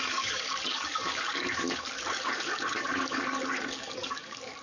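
Toilet flushing: a rush of water, loudest at first, then draining away and fading, cut off to silence shortly before the end.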